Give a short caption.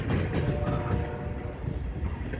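Freight train of tank cars rolling past close by: a steady low rumble.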